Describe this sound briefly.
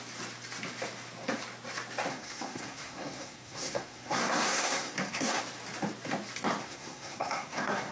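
Two English springer spaniel puppies chewing and tearing at a cardboard box: irregular scratchy rips and crinkles of cardboard.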